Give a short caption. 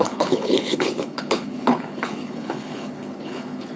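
A metal spoon clicks and scrapes against a ceramic cereal bowl, mixed with the crunching of ring cereal being chewed. The clicks are irregular and come in clusters.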